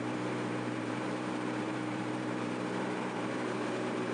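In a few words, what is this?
light aircraft engine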